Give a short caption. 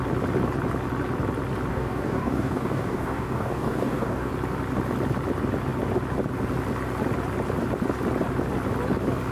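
Engine of an old wooden fishing boat running steadily under way, a low even hum over a steady rushing noise.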